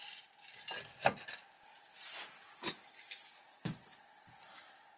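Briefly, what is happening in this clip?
Clanks and knocks of cast-iron hob rings and a pot being handled on an old brick stove top, with broken brick rattling.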